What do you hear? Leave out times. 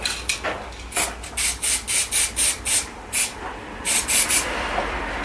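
Aerosol spray-paint can fired in a series of short, rapid hissing puffs, about a dozen.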